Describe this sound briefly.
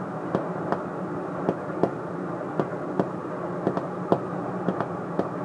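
Small metal baitcasting-reel parts being handled and set down on a wooden workbench.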